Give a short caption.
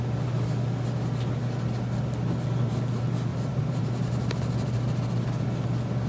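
Graphite pencil scratching faintly on sketchbook paper in short strokes as lips and chin are sketched, over a steady low hum.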